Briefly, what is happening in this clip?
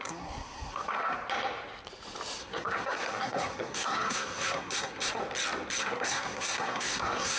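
Hand ratchet wrench clicking as nuts are run onto the bolts of a truck frame rail. The clicks come in short uneven runs.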